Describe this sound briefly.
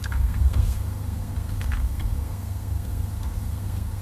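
Computer keyboard clicking: scattered single keypresses and a few short runs of keys, over a steady low hum.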